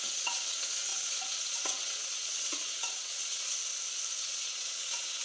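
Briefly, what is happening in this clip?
Sliced onions sizzling loudly in hot oil in a pressure cooker pan, frying until they turn reddish, while a steel spoon stirs them and clicks and scrapes against the pan now and then.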